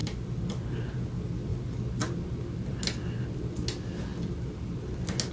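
A handful of faint, irregular small clicks as a socketed BIOS chip's pins are pressed down into its motherboard socket a little at a time, over a quiet low hum.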